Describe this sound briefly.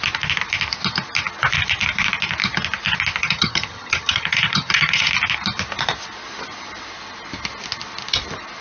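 Typing on a Velocifire CKW80 mechanical keyboard built with Lilac switches, a gasket-mounted FR4 plate, PE switch foam, Poron inserts, OWL V3 stabilizers and PBTfans keycaps. The keystrokes come in rapid runs.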